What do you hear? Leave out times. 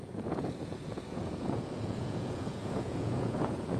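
Steady engine and road noise of vehicles travelling on a road.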